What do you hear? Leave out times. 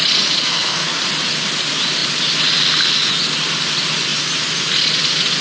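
Outdoor bush ambience.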